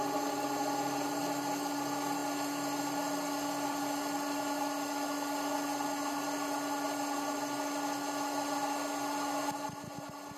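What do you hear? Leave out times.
JIB DP15VL floor drill press running at 600 rpm as a 10 mm twist drill cuts through a 20 mm metal square bar: a steady motor hum with the scraping of the cut. It holds its speed without bogging down.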